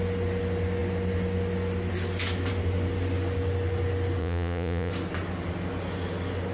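Window air conditioner cooling a walk-in cooler, running with a steady low hum and a faint steady tone over it. A couple of light clicks come about two and a half seconds in and again a little past the middle.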